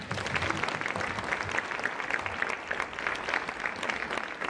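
A large audience applauding, breaking out all at once and carrying on as steady, dense clapping.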